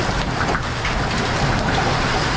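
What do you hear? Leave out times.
Marble-sized hail and heavy rain hitting a metal roof.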